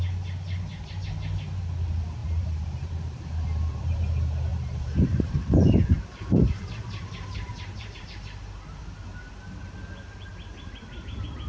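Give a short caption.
Birds singing.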